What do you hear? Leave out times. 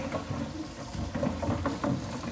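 Tap water running into a stainless steel sink while live crabs are handled and washed in it, with the knocks and clatter of their shells and claws against the steel.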